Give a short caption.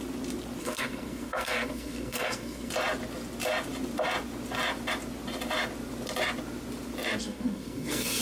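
Serrated kitchen knife chopping mushrooms and a green chili on a bamboo cutting board.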